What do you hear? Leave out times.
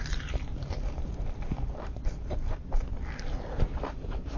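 Close-up mouth sounds of someone biting into and chewing crunchy food, with many irregular small crunches and clicks.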